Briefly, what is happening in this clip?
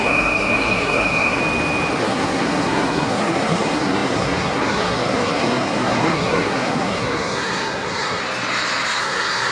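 Steady loud rushing noise of a steam-coil boiling pan with marmalade at a full boil, cooking at about 107 °C.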